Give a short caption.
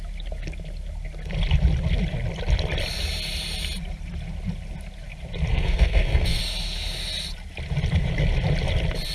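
Diver breathing underwater through a diving regulator.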